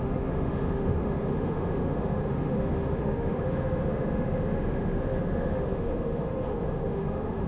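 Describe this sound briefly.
Diesel engine of a 1998 MAN NG 262 articulated city bus running steadily under way, a constant engine drone over road rumble that drifts gently in pitch.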